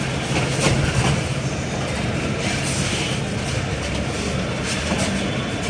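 Steady low hum of an indoor sports hall's background noise, with one sharp knock about half a second in.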